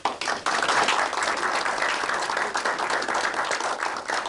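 A roomful of people applauding. Many hands clap densely, starting a moment in and thinning slightly near the end.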